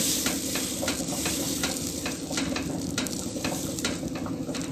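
Dosa batter sizzling and crackling on a hot tawa as a spoon spreads it round, the spoon rubbing over the griddle; the tawa has got too hot.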